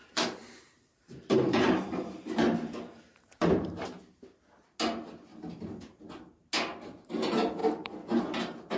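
Sheet metal of a Ford Escort Mk1 front wing and bonnet scraping and knocking as a gapping tool is worked into the gap between them. The scrapes come in irregular clusters, with sharp clicks about half a second in and a louder knock about three and a half seconds in.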